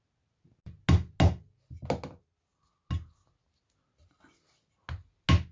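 Hammer knocking on a wooden block held against a plastic pipe-coupling driver, tapping a front-fork oil seal down into a moped's fork slider. There are about ten sharp knocks in uneven groups, the loudest pair about a second in and a run of four near the end.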